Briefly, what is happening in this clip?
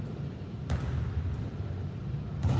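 A volleyball being hit against a gym wall and passed back, making about seven sharp smacks at uneven spacing.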